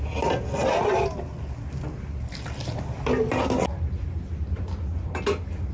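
Kitchenware being handled: a few separate clinks and short clatters of dishes or pots, some briefly ringing, the loudest about three seconds in.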